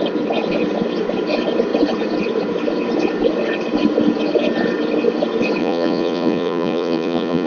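Thermomix running a high-speed blend of liquid cheesecake batter: a steady motor whir with the batter churning in the bowl.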